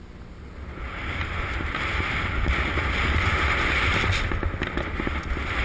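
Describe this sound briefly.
Wind buffeting a body-worn action camera and skis hissing through powder snow on a downhill run.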